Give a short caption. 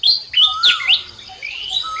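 Songbirds chirping.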